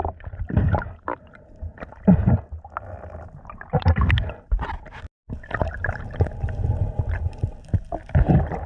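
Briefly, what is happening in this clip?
Water heard through an action camera on a free-diving spearfisherman.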